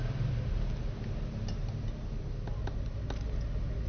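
A metal spoon clicking against a plate as rice is scooped up, a few sharp clicks in the second half, over a steady low hum.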